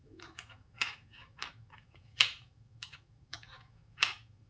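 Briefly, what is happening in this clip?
Small hard plastic toy pieces clicking and tapping against one another as gloved hands handle and set them down.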